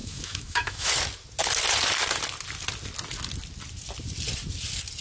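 Dry reed stalks crackling and rustling as they are trampled and brushed against: a few short crackles, then a louder burst of crackling one and a half seconds in that dies down to faint rustling.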